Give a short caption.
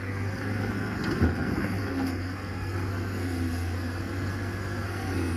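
Heavy diesel dump truck engines running steadily.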